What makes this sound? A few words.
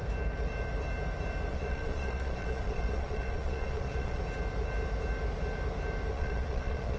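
freight train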